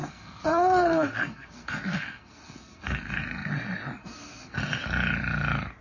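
A young baby coos once, a short rising-and-falling sound about a second in, then makes two longer breathy vocal sounds.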